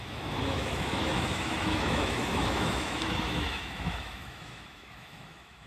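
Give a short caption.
JR Central 313 series electric multiple unit passing at speed.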